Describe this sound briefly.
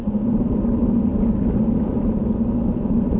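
Wind rushing over the microphone of a camera on a road racing bicycle at speed, with a steady low hum under it.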